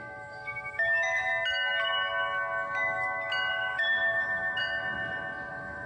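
Tubular wind chimes with long black tubes, struck by their wooden striker. Lingering tones fade until about a second in, then a cluster of fresh strikes rings several tubes at once. More strikes follow every second or so, the tones overlapping and ringing on.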